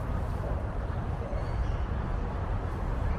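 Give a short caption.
Outdoor city ambience: a steady low rumble with no distinct events.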